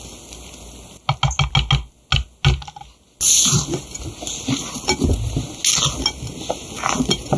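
Wire whisk and then a spatula folding meringue into a thick batter in a glass bowl: soft, wet, irregular squelches and swishes with light taps and scrapes against the glass. There is a brief cut to silence about two and a half seconds in.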